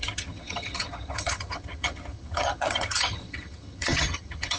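Small screwdriver clicking and tapping against a plastic wire terminal block as it is worked by hand: a scattered run of light clicks, with a louder clack about four seconds in.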